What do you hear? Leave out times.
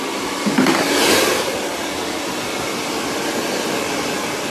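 Handheld hair dryer blowing steadily during a blow-dry.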